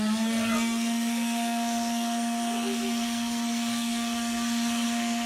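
Steam whistle blowing one long, loud, steady note over a hiss of steam.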